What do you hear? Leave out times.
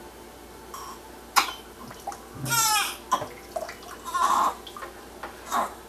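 Water splashing and sloshing in a kitchen sink as a newborn baby is washed by hand, in short irregular splashes.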